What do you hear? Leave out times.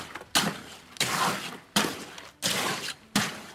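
A hoe dragged and pushed through wet concrete in a steel wheelbarrow.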